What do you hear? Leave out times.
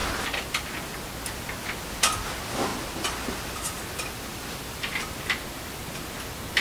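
Soft, irregular footsteps and small clicks and taps of someone moving about a quiet room.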